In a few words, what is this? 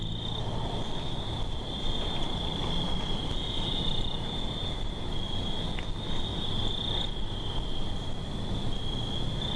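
cricket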